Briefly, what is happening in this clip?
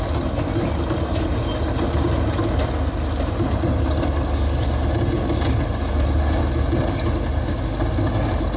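John Deere combine harvester running steadily with a constant low engine hum.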